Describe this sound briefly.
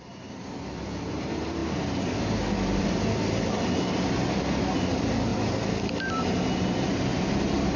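Mercedes-Benz OM 457 L inline-six diesel of an O500UA city bus running with a free-flowing (escape libre) exhaust, heard from inside the cabin.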